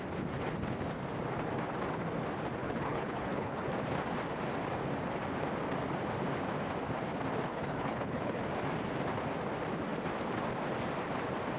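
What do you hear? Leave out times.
Steady rushing wind noise on the microphone of a motorcycle riding at highway speed, with road and engine noise mixed in.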